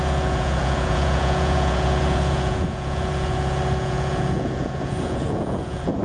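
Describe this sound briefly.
Kubota four-cylinder turbo diesel engine of a Bobcat S205 skid steer running steadily.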